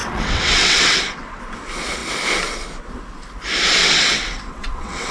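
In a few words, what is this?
breathing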